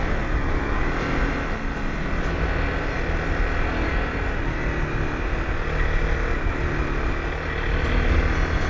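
Honda CBR 250R's single-cylinder engine running steadily while riding, with wind noise on the microphone.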